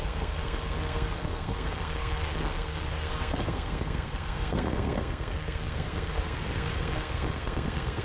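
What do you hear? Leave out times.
Drone's rotors running steadily in flight: a loud, even hum with a steady tone, with wind buffeting the microphone.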